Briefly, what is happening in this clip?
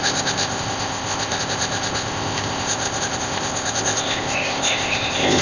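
Pencil shading on paper.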